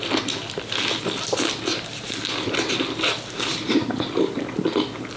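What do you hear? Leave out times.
Close-miked chewing and biting of braised pork offal (phá lấu) wrapped in fresh herbs: a continuous run of wet mouth sounds and many short sharp clicks.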